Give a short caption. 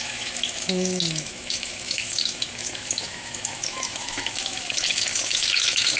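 Halved bananas frying in hot oil in a metal wok.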